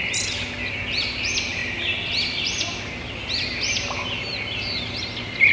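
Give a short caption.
Birds chirping and singing in a steady background chorus.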